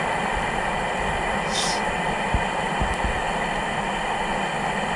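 Steady hiss of pancakes cooking in a skillet on a camp stove, with a few soft low knocks.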